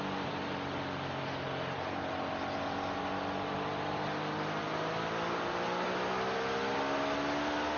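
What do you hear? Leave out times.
Yamaha XSR900's inline three-cylinder engine under hard riding, its revs rising and falling again and again as the bike accelerates and slows.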